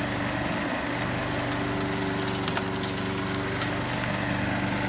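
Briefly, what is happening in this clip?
Craftsman mulching lawn mower's Briggs & Stratton engine running steadily under load as its mulching blades chew through a pile of Spanish moss, with a constant crackle and rattle of moss and debris striking the deck.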